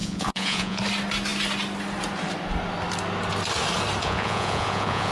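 Potato and sweet potato chips tumbling from a steel pot onto a paper-lined baking tray in a run of light clicks, then a sharp knock a little before halfway as the metal tray is slid onto the oven shelf. A steady low hum runs underneath.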